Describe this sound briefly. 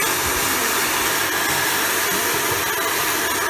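Hand-held hair dryer blowing air onto a freshly etched magnesium plate to dry its surface, a steady rushing noise.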